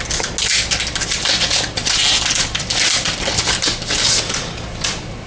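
Foil booster-pack wrapper crinkling and tearing as it is opened by hand, with irregular short rustles of handling that die down near the end.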